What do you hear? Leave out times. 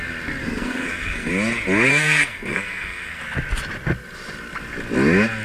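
Dirt bike engine running under the rider, its pitch rising and falling with the throttle in several revs.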